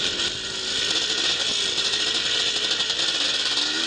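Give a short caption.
Vintage twinshock motocross bike's engine heard from on board under race load, its pitch rising and falling over and over with throttle and gear changes, over a steady rush of wind and track noise.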